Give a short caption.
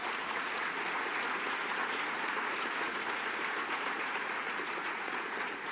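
Large audience applauding.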